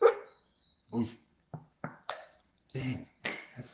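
Plastic squeeze bottle of peri peri aioli sputtering as it is squeezed upside down, a run of short snore-like squirts of air and sauce.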